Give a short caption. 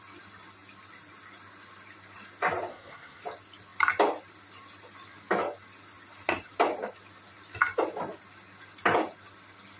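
Hoover front-loading washing machine tumbling its drum during the wash.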